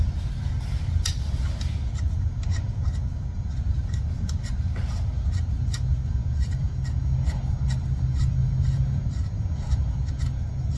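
Nuts being spun onto the injection pump's mounting studs by hand: scattered light metallic clicks and rubbing, with one sharper click about a second in, over a steady low hum.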